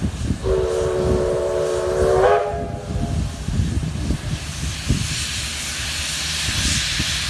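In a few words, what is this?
steam locomotive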